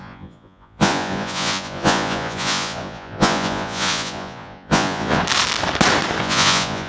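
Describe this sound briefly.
Aerial fireworks going off.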